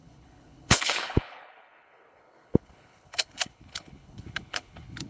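A single rifle shot: a sharp crack with a short ringing tail, and a second, shorter crack about half a second later. Then a lone click, followed by a run of about a dozen sharp clicks over the last two and a half seconds.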